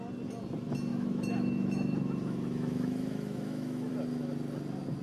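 A steady engine drone that swells over the first second or two and fades out near the end, with voices in the background.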